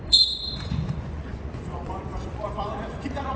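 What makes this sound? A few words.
whistle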